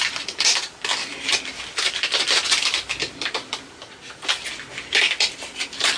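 Small cardboard eyeshadow-palette box being worked open: an irregular run of scratches, clicks and crinkles of card and packaging, with short pauses between them.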